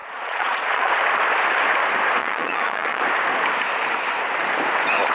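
Steady rush of sea waves washing over a rocky shore.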